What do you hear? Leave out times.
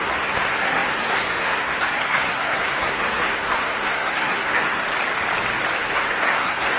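Concert audience applauding steadily, a dense clapping with no let-up.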